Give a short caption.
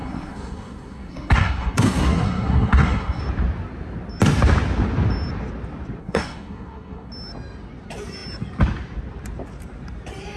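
Aerial firework shells bursting.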